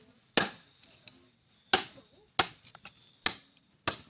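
A 15-inch SUP9A spring-steel knife chopping into a wooden pole: five sharp strikes at slightly uneven intervals, roughly one every second. A steady high insect buzz runs behind them.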